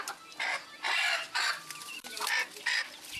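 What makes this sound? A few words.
chicken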